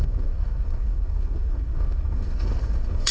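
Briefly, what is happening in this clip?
Jeep Wrangler driving on a gravel forest road: a steady low rumble of engine and tyres.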